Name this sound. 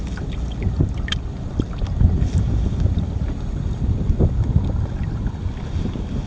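wind and water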